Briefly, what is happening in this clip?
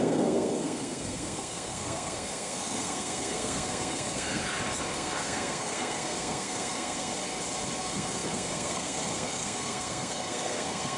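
Grain pouring from a rail hopper wagon's open bottom door into a receival pit: a steady hiss with a faint machinery hum under it. The hiss eases off as the wagon empties.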